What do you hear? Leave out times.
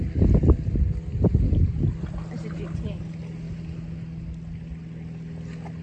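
Wind rumbling on the microphone.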